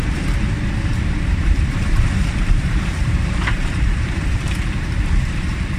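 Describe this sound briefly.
Boeing 787-8 rolling out on the runway after touchdown, heard inside the cabin over the engine: a loud, steady roar and rumble.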